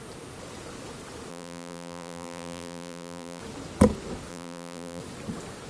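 Shallow forest stream flowing and rippling over a sandy bed, a steady soft rush of water. About two-thirds of the way through comes a single sharp knock, followed by a few faint ticks.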